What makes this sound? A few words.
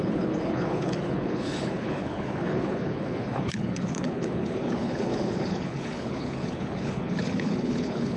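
river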